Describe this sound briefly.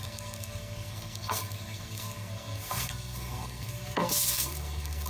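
Wet scraping and squelching as a deboning tool is worked into a Spanish mackerel along its backbone, with a few short scrapes and knocks.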